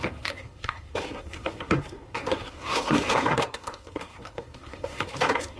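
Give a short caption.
Handling noise of Dyson Airwrap attachments and their storage case.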